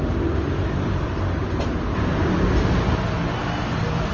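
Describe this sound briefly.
Steady low rumble of motor vehicle engines in street traffic, with a few faint clicks.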